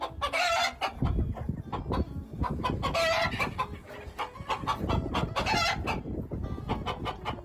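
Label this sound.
rooster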